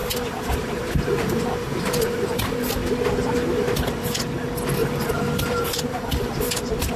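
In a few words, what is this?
desoldering pump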